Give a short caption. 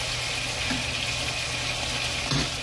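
Hamburger patties sizzling steadily in grease on a stovetop griddle.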